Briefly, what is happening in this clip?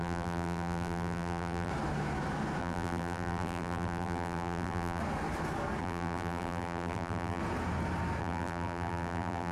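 Sound Transit Link light rail train heard from inside the passenger car while running: a steady rumble of wheels on rail, with faint whining tones that slowly shift in pitch.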